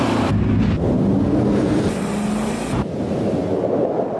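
BMW X5 SUV driving hard through soft desert sand: engine running under load beneath a loud rushing noise of tyres churning sand and wind. The sound changes abruptly about three seconds in.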